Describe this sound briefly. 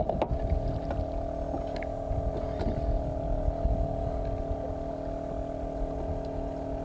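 Boat engine running steadily at an even speed, with wind rumbling on the microphone.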